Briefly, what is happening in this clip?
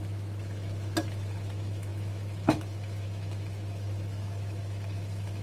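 A whole chicken sizzling in a pan over a low gas flame, cooking in its own fat with only a little oil, nearly done.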